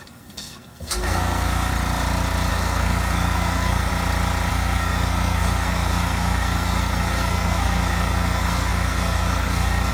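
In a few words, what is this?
air compressor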